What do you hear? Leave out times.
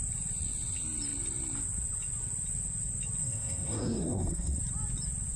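A steady, high-pitched chorus of insects trilling over a low rumble of wind and handling, with faint scattered bird chirps.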